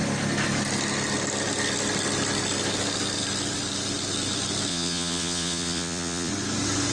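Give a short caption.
Small benchtop milling machine and mini lathe cutting aluminium: a steady motor hum with cutting noise.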